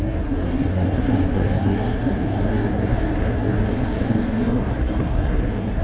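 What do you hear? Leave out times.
Aprilia Tuareg 660's parallel-twin engine running steadily under way.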